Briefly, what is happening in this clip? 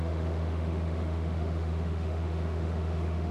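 Socata TB-9 Tampico's four-cylinder Lycoming piston engine and propeller droning steadily in flight, heard from inside the cabin as a constant low hum.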